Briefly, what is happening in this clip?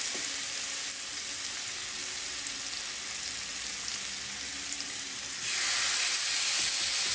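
Marinated chicken pieces sizzling as they fry in about two tablespoons of hot oil in a non-stick frying pan.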